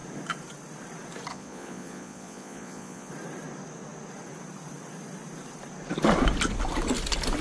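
Steady rush of a small trout stream running over a shallow riffle, with two faint clicks about a half and one and a half seconds in. Near the end, a much louder burst of splashing and rough rumbling as a hooked trout thrashes at the surface.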